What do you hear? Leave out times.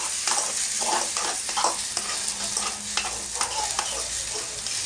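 Beaten egg and ham sizzling in hot oil in a wok of rice. The sizzle breaks out loudly as the egg goes in, and a wooden spoon keeps stirring and scraping against the pan.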